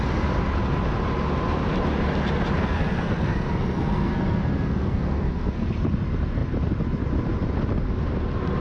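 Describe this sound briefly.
Rental go-kart engine running at racing speed, its pitch wavering up and down through the corners over a heavy rumble of wind and road noise.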